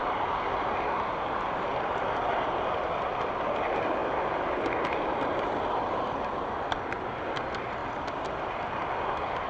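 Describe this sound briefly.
Model train rolling along its track, heard from a camera riding on one of its cars: a steady running noise of wheels and motor, with a few faint clicks.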